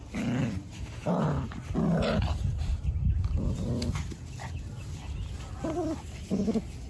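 Five-week-old Australian Shepherd puppies making short, soft play growls and yips, about eight little sounds spread out, the loudest about two seconds in.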